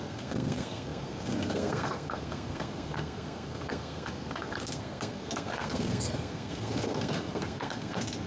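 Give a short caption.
Small birds, a tit and a Eurasian nuthatch, pecking and scratching at seeds on a cloth-covered board: a string of light, irregular taps and scrapes from beaks and feet.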